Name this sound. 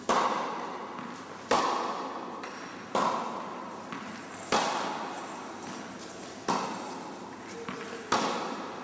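tennis ball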